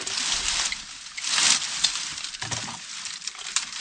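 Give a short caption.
Irregular rustling and crinkling, many short noisy strokes in quick succession.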